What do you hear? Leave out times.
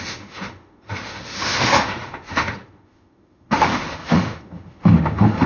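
Rustling and knocking as drum heads are handled, swung aside and set down, in bursts.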